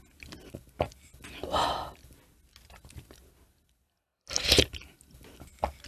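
Close-miked mouth sounds of sipping hot broth from a wooden spoon: a sip and a longer slurp, lip smacks and small wet clicks, then after a brief silence another sip about four and a half seconds in.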